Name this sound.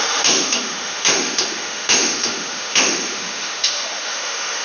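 hammer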